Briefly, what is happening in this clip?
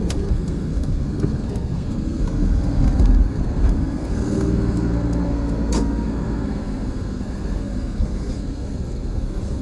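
Car engine and tyre noise heard inside the cabin while driving.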